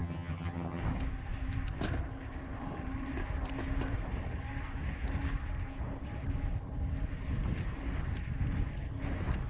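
Wind rumbling heavily on the microphone of a mountain bike rolling along a concrete path, with a steady low hum and scattered small clicks and rattles from the bike over the surface.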